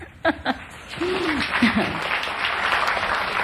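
Large audience applauding, the clapping starting about half a second in and holding steady, with a few voices calling out over it.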